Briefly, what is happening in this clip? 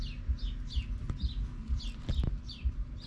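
Newly hatched chicks peeping under a broody hen.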